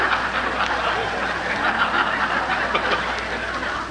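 Studio audience laughing after a punchline, the laughter slowly dying away.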